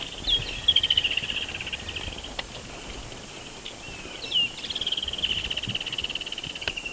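A high, pulsed trilling call from the bush, heard twice: each time a short upward flick, then a rapid trill that slowly falls in pitch over two to three seconds. A few faint clicks in between.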